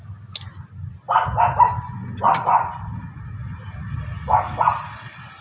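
A dog barking repeatedly, short barks mostly in quick pairs, over a steady low hum. A couple of sharp clicks come in between, about half a second in and again between the barks.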